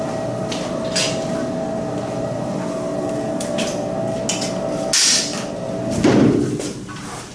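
Motorized projection screen rolling up, its motor giving a steady hum that stops about six seconds in with a knock as the screen reaches the top. A short hiss comes just before the knock.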